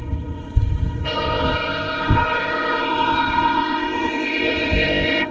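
ALCO WDG3A diesel locomotive chugging as it pulls away from a station under load. About half a second in it sounds one long horn blast, a steady chord lasting about four seconds that is the loudest sound.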